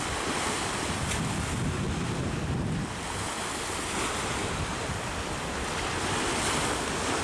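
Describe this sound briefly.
Jet engines of a four-engine Boeing 747 freighter on landing approach, a steady rushing roar with an engine tone that slowly falls in pitch as it passes.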